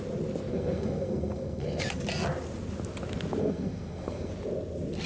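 Hand pruning shears snipping grapevine canes: a few short, sharp clicks about two seconds in and again near the end, over steady low background noise.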